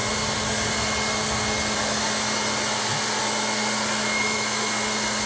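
Lefant M200 robot vacuum running: a steady whir of its suction fan with a low hum and a faint high whine.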